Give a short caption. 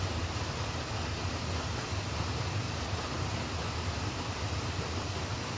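Steady machinery noise of a copper-concentrate filtration plant: an even rushing din over a low hum, without change.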